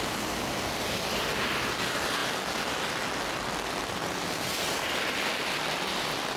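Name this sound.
rain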